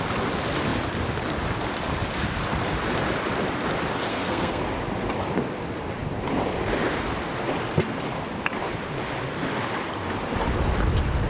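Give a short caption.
Sailing yacht under way at sea: water rushing and breaking along the hull and in the wake, with wind buffeting the microphone. The sound shifts abruptly a few times.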